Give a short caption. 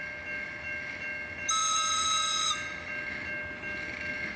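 Air whistle on a freight caboose blowing in separate blasts.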